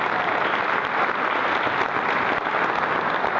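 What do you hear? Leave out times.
Audience applauding: dense, steady clapping that swells slightly.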